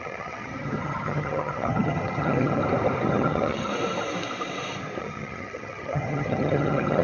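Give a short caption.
Scuba diver breathing through a regulator underwater.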